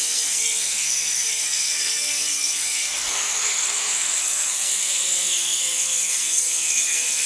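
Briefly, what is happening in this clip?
Handheld electric circular saw ripping a long strip of laminated PVC board: a steady, high-pitched cutting hiss over the motor's hum.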